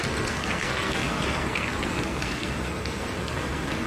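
Outdoor ballfield ambience: a steady noise bed with faint, distant voices of players and spectators.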